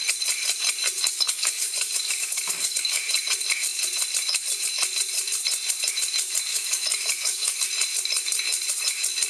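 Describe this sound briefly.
Pieces of crushed silicon carbide sharpening stone rattling and clinking inside a metal strainer that is shaken steadily and fast to sift the grit through its holes.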